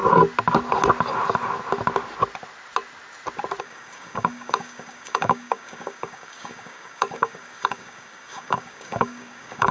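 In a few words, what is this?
footsteps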